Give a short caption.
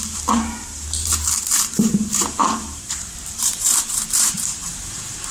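Kitchen knife chopping fresh fenugreek (methi) leaves on a wooden cutting board: irregular crisp strokes as the blade cuts through the bunch and meets the board.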